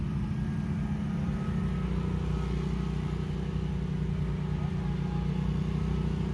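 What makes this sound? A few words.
mower engine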